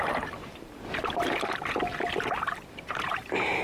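Vegetables being handled in a basin of water: irregular sloshing and splashing with knocks against the bowl.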